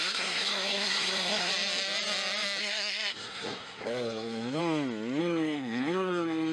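Motocross bike engines running hard on the track, the pitch of the revs rising and falling again and again as riders open and close the throttle.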